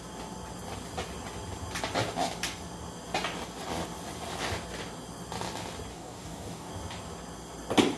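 Handling noises from tying a crappie jig by hand: soft rustles and small taps as the thread bobbin is wrapped around the jig. A single sharper knock comes near the end.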